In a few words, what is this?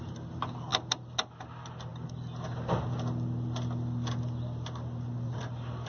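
screwdriver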